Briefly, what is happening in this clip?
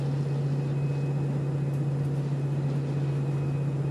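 Inside a KiHa 40 diesel railcar running at a steady speed: the diesel engine's constant low drone under the running noise of the car.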